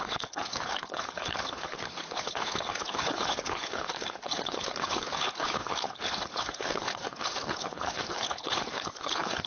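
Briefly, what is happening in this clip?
Police body-worn camera jostled hard as its wearer runs on foot: a dense, irregular clatter of footfalls and gear and clothing rubbing and rattling against the microphone.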